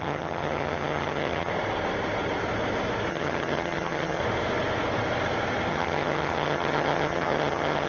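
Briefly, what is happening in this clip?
Heavy tractor-trailer hauling a Shinkansen car moving slowly past, its engine a steady low hum under a wash of engine and road noise.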